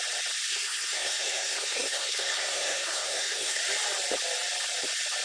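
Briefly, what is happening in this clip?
A steady hiss, with scattered soft clicks and taps from fried fish being picked apart by hand on a plate.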